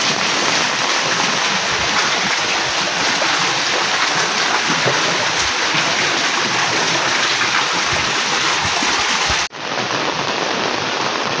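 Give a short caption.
Heavy rain falling steadily onto flooded lanes, an even hiss of rain on water and hard surfaces.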